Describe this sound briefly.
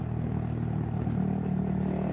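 Yamaha XSR155's single-cylinder 155 cc four-stroke engine running under way at road speed, heard from the rider's position.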